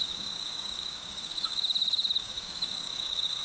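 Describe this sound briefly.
Evening chorus of insects singing in grass and fields.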